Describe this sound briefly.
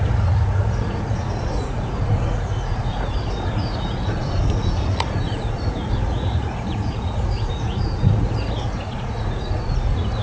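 Countryside ambience of small birds chirping over a low, wavering hum.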